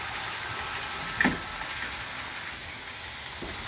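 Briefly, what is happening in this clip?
HO scale model train running on the layout track.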